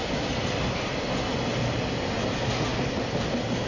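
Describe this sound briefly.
Freight train of green oil tank wagons running through the station behind an electric locomotive.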